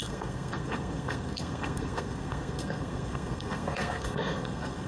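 Metal spoon moving through tomato cold soup in a ceramic bowl: faint scattered clicks, with two sharper clinks about four seconds in.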